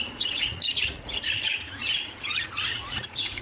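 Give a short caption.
A flock of budgerigars in a breeding aviary chattering and warbling continuously, many birds calling over each other at once. This is the breeding-room flock sound used to stimulate pet budgies into breeding.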